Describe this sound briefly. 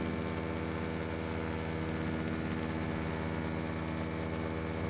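Small aircraft engine running steadily in flight, its pitch holding constant throughout.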